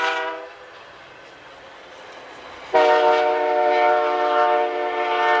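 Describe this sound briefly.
Freight train cars rolling past with steady wheel-on-rail clatter.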